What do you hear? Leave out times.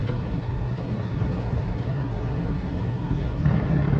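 Semi truck on the road in the rain: a steady drone of engine, tyres and rain.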